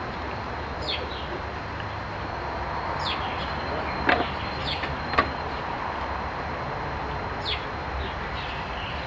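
A small bird chirping over and over, each call a short note falling sharply in pitch, every second or two, over a steady background hiss. Two sharp clicks, the loudest sounds, come about halfway through.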